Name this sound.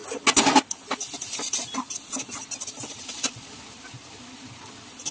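spatula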